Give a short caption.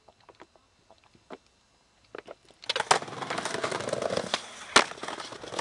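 A few scattered faint clicks.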